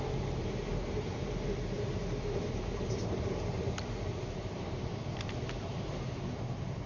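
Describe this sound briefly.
Running noise inside a passenger train travelling at speed.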